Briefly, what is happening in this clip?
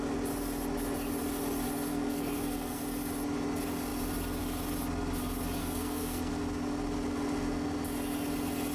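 Steady engine drone of a Case IH Patriot self-propelled sprayer heard from inside its cab at field speed, with a strong even hum.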